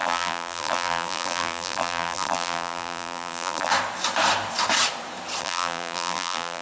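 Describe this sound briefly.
Kitchen knife chopping tomatoes on a plastic cutting board.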